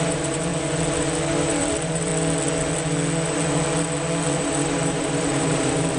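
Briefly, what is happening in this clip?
DJI Phantom FC40 quadcopter's motors and propellers humming steadily in flight, with a thin high whine alongside.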